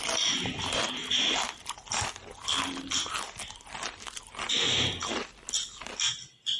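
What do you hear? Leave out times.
A person chewing and crunching puri dipped in potato gravy, in quick, uneven crunches with a few short pauses.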